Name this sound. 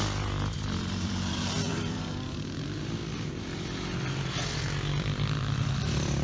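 motorcycle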